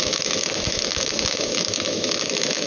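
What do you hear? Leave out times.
Udon noodles and vegetables sizzling and crackling in a wok as they fry and crisp up.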